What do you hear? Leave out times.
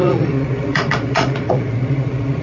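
Steady low mechanical hum of a kitchen machine running, with a few light clicks and clinks of utensils.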